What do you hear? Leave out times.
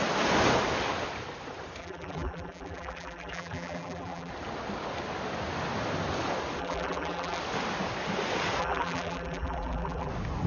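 Sea waves breaking and washing up a sandy beach.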